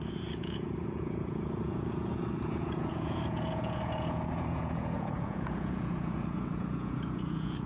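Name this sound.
engine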